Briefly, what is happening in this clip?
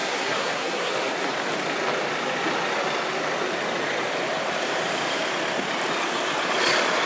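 Street traffic: cars driving slowly past one after another, giving a steady road noise.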